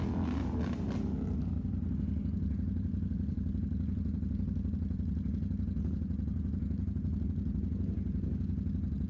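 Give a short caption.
A Can-Am ATV engine idles steadily.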